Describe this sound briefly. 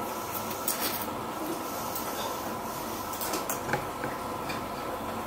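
A metal fork and spoon clink and scrape in a plastic tub of noodle soup as noodles are twirled up and slurped.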